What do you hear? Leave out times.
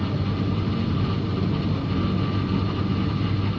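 Steady electric hum of running aquarium equipment: a low hum with a higher held tone over an even hiss, unchanging throughout.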